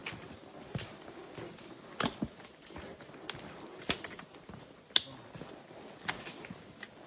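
Footsteps on a rocky forest trail: irregular sharp steps, roughly one or two a second, the sharpest about five seconds in.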